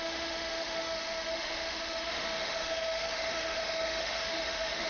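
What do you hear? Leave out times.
DB Class 101 electric locomotive's ABB Micas-S GTO inverter and traction motors, heard from the next coach as the train runs: a steady whine with a lower tone that steps down in pitch, over the rumble of the wheels.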